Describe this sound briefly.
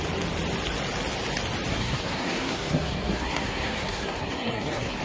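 Steady rush of water from the Teesta River in flood.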